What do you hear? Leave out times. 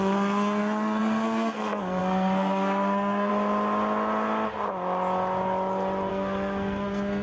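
Renault Clio 2 RS's naturally aspirated four-cylinder engine accelerating hard uphill, its pitch rising through the gears.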